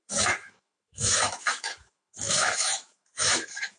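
Kitchen knife slicing through a head of green cabbage into small pieces: four separate cuts, each about half a second long.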